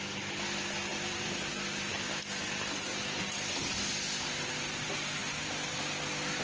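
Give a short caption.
Automatic plastic clothespin assembling machine running: its vibratory bowl feeders hum steadily on several low tones under a constant hiss.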